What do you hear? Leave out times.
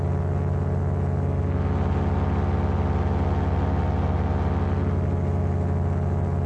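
Paramotor engine running at steady throttle in flight, its pitch unchanging, with wind hiss on the microphone that swells and fades several times.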